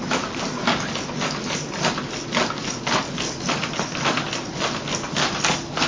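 Motorised cat-in-the-bag toy running inside its paper bag, giving a quick, irregular scratching and tapping, several clicks a second.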